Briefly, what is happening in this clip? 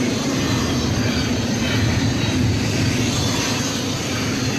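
Union Pacific double-stack container freight train passing at high speed: a continuous loud rumble and rattle of steel wheels on the rails as car after car goes by.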